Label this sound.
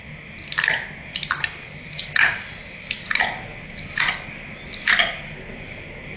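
clicks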